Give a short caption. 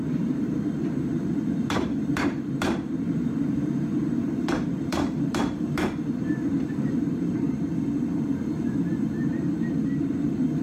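Hand hammer striking a red-hot steel bar on an anvil in five quick bursts of four to six sharp blows, with pauses between them. A steady low rumble runs underneath.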